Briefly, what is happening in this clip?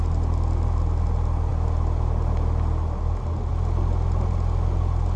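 Cessna 172's piston engine and propeller running steadily at taxi power, heard from inside the cockpit as a constant low drone.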